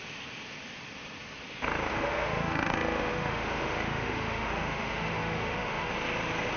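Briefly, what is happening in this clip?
Trauma helicopter's rotor and turbine noise as it lifts off close by in a storm of dust.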